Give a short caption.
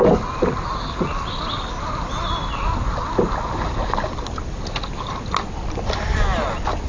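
A steady hum around a small wooden boat, broken by a couple of sharp knocks against the boat.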